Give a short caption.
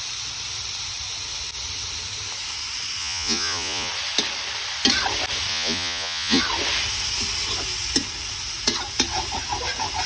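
Pieces of pork sizzling in hot oil in a large black metal wok, stirred with a metal spatula.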